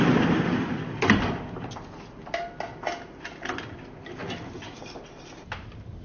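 Barred metal cell gate sliding along and shutting with a clang about a second in, followed by a series of lighter clicks and rattles of keys working the lock.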